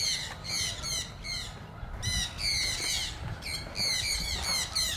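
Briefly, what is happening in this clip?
Birds squawking.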